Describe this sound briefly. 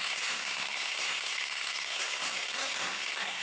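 Masking tape being pulled off its roll and pressed onto crinkly plastic film wrapped around a head: a scatter of short crackles, rips and clicks over a loud, steady hiss.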